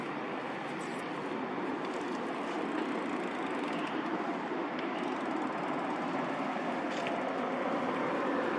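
Steady background noise of a vehicle, slowly growing louder, with a few faint clicks.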